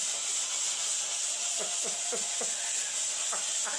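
Smoke machine hissing as it pumps out fog: a loud, steady hiss with a rapid, even pulse. A few short falling tones sound faintly about halfway through and near the end.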